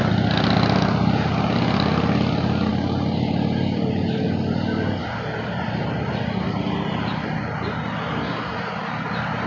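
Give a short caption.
Road traffic.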